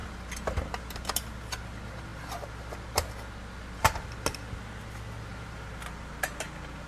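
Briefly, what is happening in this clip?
Scattered light metallic clicks and clinks as a 7-1/4 inch circular saw blade, its washer and arbor bolt are handled and fitted onto the saw's arbor.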